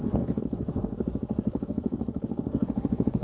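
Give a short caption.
Motorcycle engine heard from on the bike, running at low revs on a dirt track with an even pulsing beat.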